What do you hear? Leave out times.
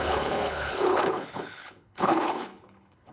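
Cordless drill boring a hole through the thick plastic wall of a rain barrel: the motor runs steadily.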